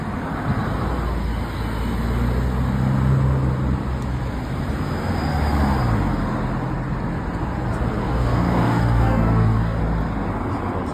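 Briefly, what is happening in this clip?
Road traffic: several cars passing one after another, each rising and fading.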